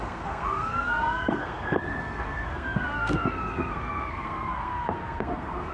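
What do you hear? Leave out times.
Fireworks shells bursting: about ten sharp bangs at irregular intervals.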